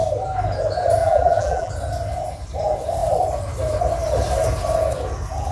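Spotted dove cooing, a run of low coos with a short break about two and a half seconds in, over a low steady hum.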